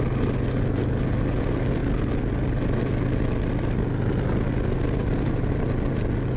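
Harley-Davidson V-twin motorcycle engine running steadily at highway cruising speed, mixed with wind and road noise on the moving bike.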